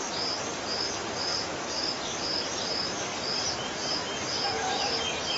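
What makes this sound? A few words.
insect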